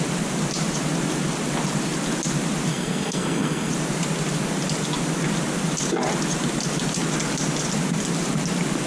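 Light scattered metallic clicks and taps of a Honda CB125E cam sprocket being seated on the camshaft and its bolts started by hand, with one louder knock about six seconds in.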